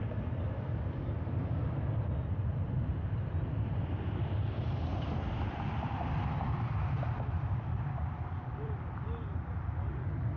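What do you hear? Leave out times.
Jet engines of an American Airlines Boeing 737-800 under power on the runway.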